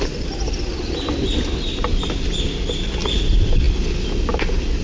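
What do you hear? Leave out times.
Outdoor ambience with faint bird calls, short high whistles and chirps that come and go, over a steady low rumble and scattered light clicks.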